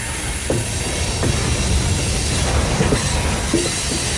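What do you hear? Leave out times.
Loaded coal hopper cars of a freight train rolling past: a steady rush and hiss of steel wheels on rail, with clicks as the wheels cross rail joints and a thin wheel squeal now and then.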